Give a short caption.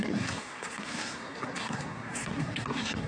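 Basketball being dribbled on an outdoor asphalt court.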